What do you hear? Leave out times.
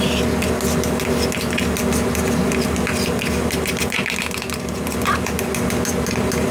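Kitchen utensil scraping and tapping Greek yogurt out of a measuring cup: a quick, uneven run of small scrapes and clicks over a steady low hum.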